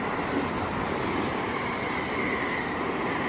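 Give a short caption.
Electric commuter trains running through a station: a steady rumble of wheels on rail.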